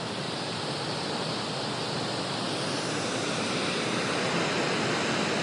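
Water rushing over a low river weir: a steady rush that grows somewhat louder through the second half.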